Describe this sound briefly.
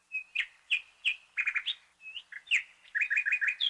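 A small bird chirping.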